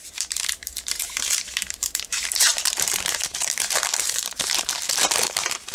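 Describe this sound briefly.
Foil-lined wrapper of a Tim Hortons Team Canada hockey card pack crinkling and tearing as it is ripped open by hand, a dense run of sharp crackles.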